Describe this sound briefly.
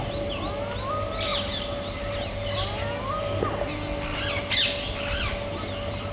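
Forest ambience full of birds chirping and calling.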